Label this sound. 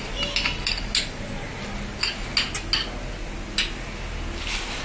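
metal fittings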